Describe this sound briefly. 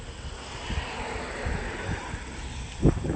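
Wind buffeting the microphone in irregular low gusts that rise and fall.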